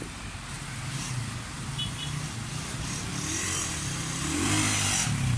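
Suzuki Raider 150 motorcycle engine running near the curb, then revving up as the bike pulls away past the microphone, over steady street traffic.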